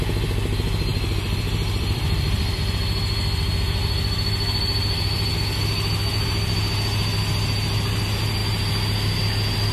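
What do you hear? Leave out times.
Helicopter running steadily.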